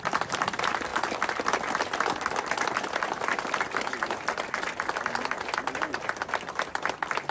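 A crowd applauding: many hands clapping densely, starting abruptly and dying away near the end.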